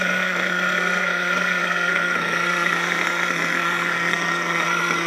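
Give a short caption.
Nitro engine of a Hot Bodies Lightning GT RC car running at a steady, high pitch with brief wobbles.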